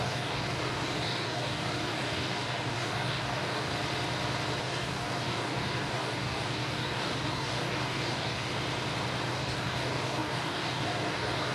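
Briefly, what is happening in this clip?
Large farm tractor's diesel engine idling steadily, a constant even drone with no change in speed.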